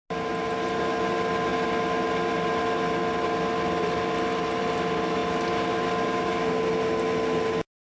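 LEI Products BB500 Bio-Burner wood-chip furnace running: a steady machine hum with several held tones. It cuts in and out abruptly.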